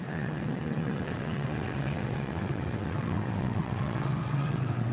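Royal Enfield Bullet motorcycle's single-cylinder engine running steadily, growing somewhat louder near the end.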